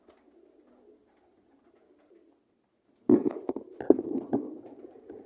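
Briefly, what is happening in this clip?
Kasni high-flyer pigeon cooing.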